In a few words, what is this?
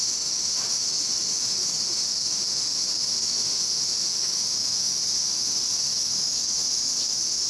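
cicada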